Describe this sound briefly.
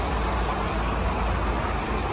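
A steady low rumble with a hiss over it, of the kind a vehicle makes. It holds an even level throughout, with no distinct knocks or events.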